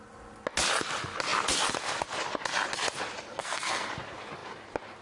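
A rapid volley of shotgun fire from several hunters: about fifteen shots starting about half a second in, close together at first and thinning out near the end. Some are sharp and near, others more distant and trailing an echo. Hunters are firing at ducks flying over at dusk.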